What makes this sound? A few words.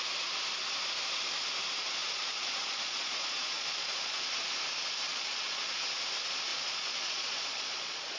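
stream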